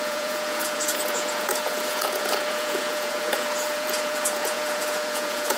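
A few soft, scattered computer-mouse clicks over a faint steady hum.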